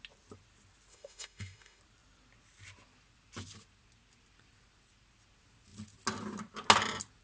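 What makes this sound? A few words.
hand tools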